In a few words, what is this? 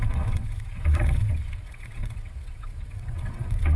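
rowing boat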